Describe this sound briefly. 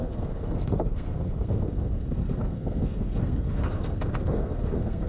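A boat's motor idling steadily.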